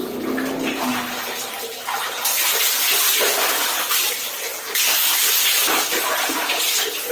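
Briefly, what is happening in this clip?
Bucket bath in a tiled bathroom: a wall tap runs into a plastic bucket while water poured from a plastic dipper splashes onto the body and the tiled floor.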